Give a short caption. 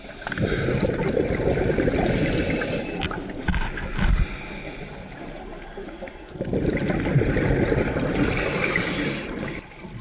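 Scuba diver breathing through a regulator underwater.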